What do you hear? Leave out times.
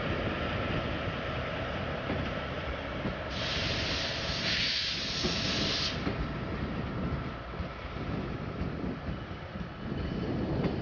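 A train of a steam locomotive, a DE10 diesel-hydraulic locomotive and passenger coaches passing at close range: steady rumble of engines and wheels on the rails. Two spells of loud steam hiss sound over it.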